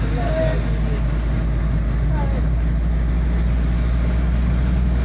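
Car engine and tyre noise heard from inside the cabin while driving, a steady low drone.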